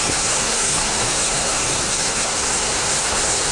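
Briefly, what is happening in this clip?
Small creek waterfall pouring over a rock ledge into a pool: a steady rush of falling, splashing water.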